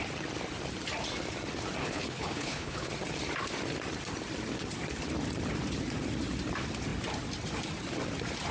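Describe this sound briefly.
Heavy rain mixed with large sleet pelting down in a steady downpour, thick with scattered sharp clicks of individual pieces striking.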